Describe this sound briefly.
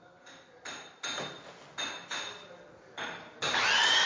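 A series of sharp knocks as tools strike the bucket.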